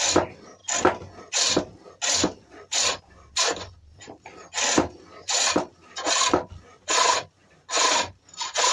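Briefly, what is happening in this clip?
A pole lathe turning a cherrywood bowl against a hand-held steel turning tool as the inside is hollowed out.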